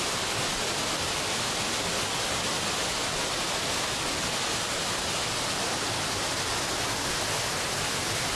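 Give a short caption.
Steady, unbroken rush of creek water cascading over rock.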